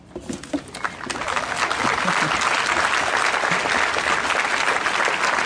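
Audience applauding: the clapping starts about half a second in, builds over the next second, then holds steady.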